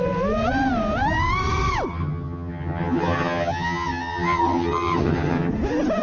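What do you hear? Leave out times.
FPV quadcopter's electric motors whining.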